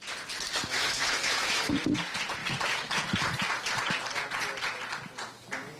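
Audience applauding: a dense, even patter of many hands clapping that starts just after the beginning and dies away near the end.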